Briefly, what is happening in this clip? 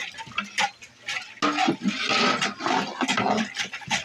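Long metal ladle stirring thick mutton curry in a large metal cooking pot, scraping and knocking against the pot in irregular clanks and clicks.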